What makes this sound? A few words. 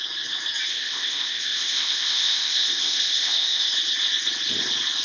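insects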